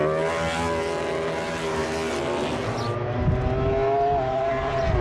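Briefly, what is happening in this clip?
Aprilia RS-GP MotoGP bikes' big-bang V4 racing engines at full race pace, several passing in turn. The engine pitch sweeps up and down over and over as they change gear and brake for corners.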